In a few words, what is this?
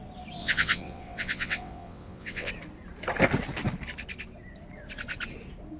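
crow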